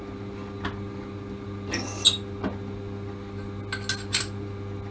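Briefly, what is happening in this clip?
Scattered light metal clinks and taps as small stainless-steel brackets are handled at a drill press, over a steady machine hum.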